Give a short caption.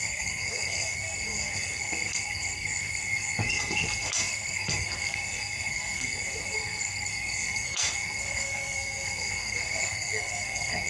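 Steady chorus of insects, several unbroken high buzzing tones layered together.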